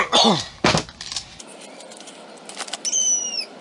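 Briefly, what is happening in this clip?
Black electrical tape being pulled off its roll and wrapped around a white plastic pipe: scattered clicks and handling noises.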